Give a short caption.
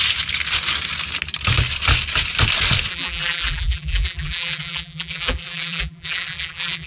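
Mangrove snapper being filleted with a knife on a sheet of aluminum foil: foil crinkling and rustling with sharp clicks as the fish is cut and handled.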